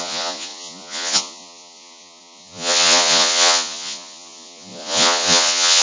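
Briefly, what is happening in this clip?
Lake water churning and splashing in irregular surges as it boils up over the outlet of a water-transfer pipeline.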